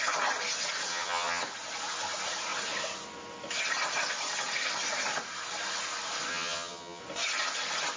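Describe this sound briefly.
Longevity ForceCut 42i plasma cutter's arc hissing steadily as the CNC torch cuts 16-gauge sheet steel.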